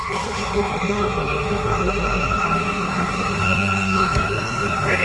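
Fire engine siren heard from inside the cab, its pitch dipping about half a second in and then slowly climbing, over the low rumble of the truck's engine.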